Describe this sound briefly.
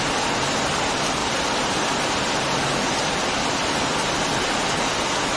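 Heavy rain falling steadily, an even hiss without a break.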